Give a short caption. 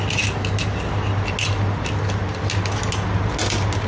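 Irregular small metallic clicks and light scrapes of a brushcutter's coiled recoil-starter spring and a steel binder clip being worked into the plastic starter pulley by hand. A steady low hum runs underneath.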